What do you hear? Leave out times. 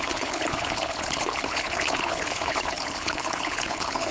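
Kelkay Harlow two-tier garden water fountain running, thin streams of water falling from each tier's rim and splashing into the basins below in a steady trickle.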